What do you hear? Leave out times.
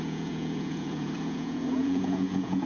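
Jeep Wrangler Rubicon's engine pulling the vehicle through deep water.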